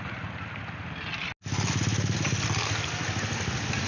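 Motor scooter engine running as it rides past close by through shallow water. The sound drops out for an instant about one and a half seconds in and comes back louder.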